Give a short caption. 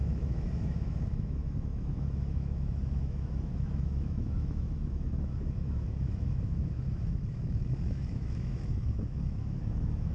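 ATV engine running steadily while being ridden: a low drone at an even level.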